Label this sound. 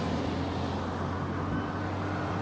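engine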